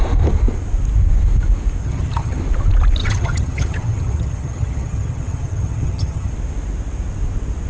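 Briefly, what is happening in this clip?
Kayak paddling: the double-bladed paddle dipping and pulling through calm water with splashes and drips, stroke after stroke.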